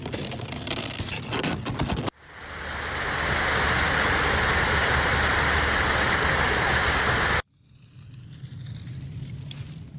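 Dry leaves rustling and crackling. After a sudden cut, a small woodland stream runs over rocks as a steady rushing hiss. That cuts off abruptly about seven and a half seconds in, leaving a much quieter hiss with a few faint clicks.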